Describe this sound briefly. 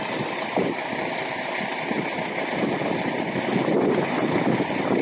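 A concrete truck's diesel engine running steadily.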